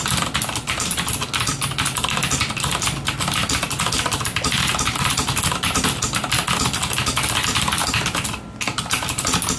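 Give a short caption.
Fast, continuous typing on a mechanical keyboard with clicky switches, a dense stream of key clicks broken by a few short pauses.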